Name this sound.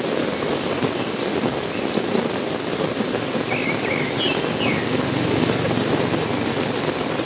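rain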